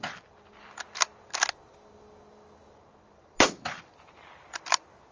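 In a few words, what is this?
rifle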